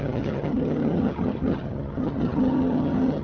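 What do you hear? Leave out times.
Enduro dirt bike engine being ridden hard off-road, its revs rising and falling over and over through gear changes and throttle blips.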